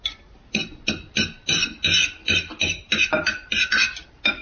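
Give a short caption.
Knife and fork clinking and scraping against a dinner plate while cutting food.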